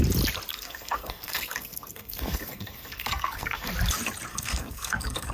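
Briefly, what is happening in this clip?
Water trickling and splashing around a canoe as it is paddled across a lake, with gusts of wind thumping on the microphone now and then.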